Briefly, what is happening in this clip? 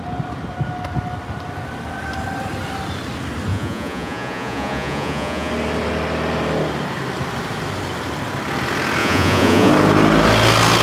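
Road traffic passing. A car goes by close.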